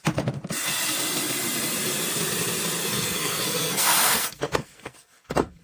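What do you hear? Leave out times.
Kitchen tap running into a stainless-steel sink in several bursts.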